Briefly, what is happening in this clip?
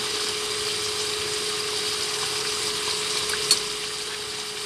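Marinated chicken giblets and beef tendon sizzling and simmering in their juices in a frying pan on an induction cooktop: an even bubbling hiss with a steady hum underneath and two light clicks.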